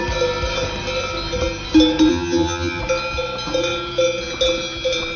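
Cowbells on a herd of grazing cattle, several bells at different pitches clanking together, one of them struck about twice a second.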